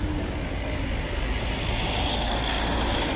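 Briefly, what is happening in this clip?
A street tram passing.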